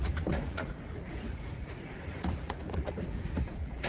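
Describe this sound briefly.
Scattered small clicks and a few dull knocks of wires and crimped spade connectors being handled and pushed onto terminals of a boat's switch wiring harness.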